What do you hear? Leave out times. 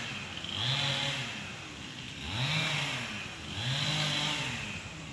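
A small engine revved over and over.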